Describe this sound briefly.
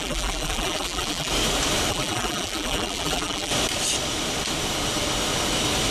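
A pot of water at a rolling boil on a gas stove burner, making a steady bubbling rush, broken by a few sharp clicks and taps of a utensil against the pot.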